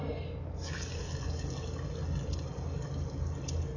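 Breaded goat cheese rounds going into hot coconut oil, faint sizzling with small crackles that starts about a second in as the first piece hits the oil.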